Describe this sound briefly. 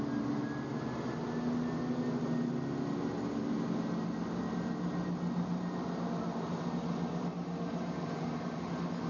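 Class 170 Turbostar diesel multiple unit running at the platform with its underfloor diesel engines ticking over.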